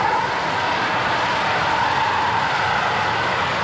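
Steam from a steam locomotive escaping in a steady hiss, with no beat of exhaust beats.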